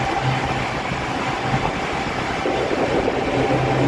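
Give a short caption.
Tour boat's engine running steadily at cruising speed, a low even hum over rushing water and wind noise.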